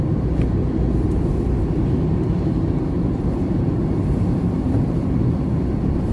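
Steady low road and engine noise of a car being driven, heard from inside the cabin.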